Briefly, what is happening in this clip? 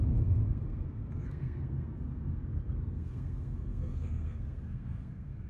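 Road and engine noise heard inside the cabin of a Nissan Sentra while it is driven.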